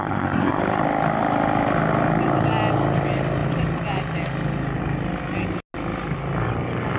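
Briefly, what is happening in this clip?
Engine and propeller of a single-seat gyrocopter running at a distance as it taxis: a continuous drone of several steady engine tones, its note shifting a little as it goes.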